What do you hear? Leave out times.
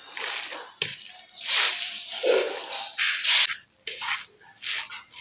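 A hand mixing cooked rice with garlic oil and chilli powder on a plate: irregular soft squishing and rubbing strokes of fingers pressing through the oily rice. There are a few dull knocks against the plate.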